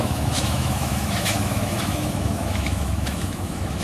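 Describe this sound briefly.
Street ambience: a steady low rumble of motor traffic, with faint voices in the distance.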